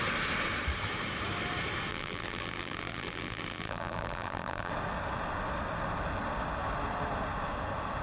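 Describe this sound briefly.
Steady rushing noise of whitewater rapids, with no let-up.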